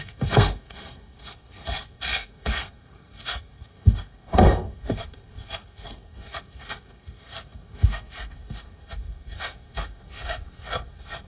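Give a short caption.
A silicone spatula cutting butter into flour in a ceramic bowl: scattered scrapes and taps.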